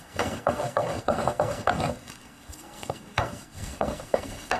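Wooden rolling pin rolling out a ball of yeast dough on a wood-grain worktop: rubbing strokes broken by sharp knocks, about three a second for the first two seconds, then a few scattered knocks near the end.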